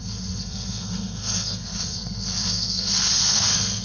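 Poultry flapping their wings in a wire-mesh coop, loudest in a flurry about two and a half seconds in, over short falling bird chirps.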